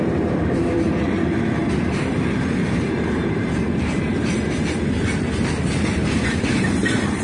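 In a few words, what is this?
freight train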